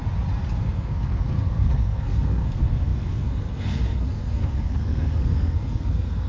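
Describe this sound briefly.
Car engine and tyre rumble heard from inside the cabin while driving.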